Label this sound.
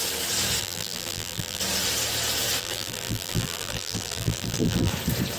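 frying oil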